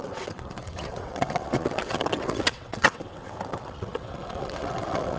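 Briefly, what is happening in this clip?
Skateboard wheels rolling steadily over smooth concrete, with several sharp clacks of the board against the ground, two of them coming in quick pairs.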